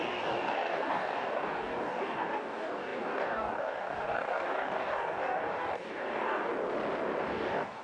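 Aircraft engine noise: a steady rushing roar that shifts abruptly twice and drops away near the end.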